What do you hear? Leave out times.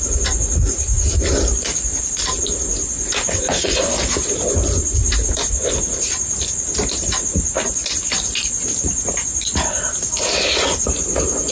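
Close-miked eating sounds: chewing, lip smacking and sharp wet mouth clicks from someone eating rice and curry by hand. Soft squelching comes as fingers mix rice with egg curry on the plate. A faint, steady high whine sits underneath.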